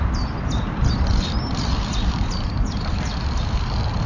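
Steady low wind rumble on the microphone, with a small bird repeating short chirps about two or three times a second.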